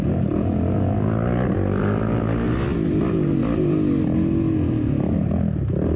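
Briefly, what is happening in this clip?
Race vehicle's engine heard from on board, its pitch rising and falling constantly as it revs up and down through the course, with rushing noise over the top.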